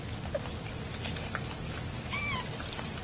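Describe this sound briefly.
Newborn cockapoo puppies squeaking.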